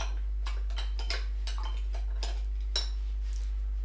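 Irregular light clinks and taps of small hard objects, like metal or glass against glass or crockery, about ten over a few seconds, over a steady low electrical hum.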